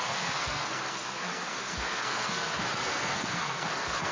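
Steady rushing hiss of skis sliding slowly over snow, mixed with wind on the microphone, with a few soft low thumps.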